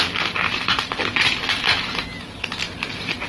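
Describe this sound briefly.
Bubble wrap crinkling and rustling as it is handled and pulled off packaged albums.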